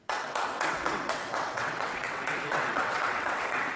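Audience applause that breaks out suddenly about a quarter second in, with individual sharp hand claps standing out above the spread of clapping.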